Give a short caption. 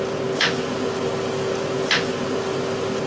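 Knife chopping on a wooden cutting board.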